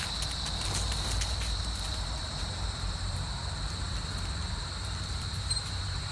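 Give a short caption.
Insects chirring in a steady high-pitched drone in woodland.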